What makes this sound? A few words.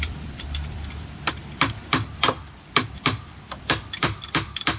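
hammer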